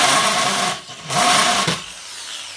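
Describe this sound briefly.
Electric drill with a 35 mm hole saw cutting a tap hole through a resin basin.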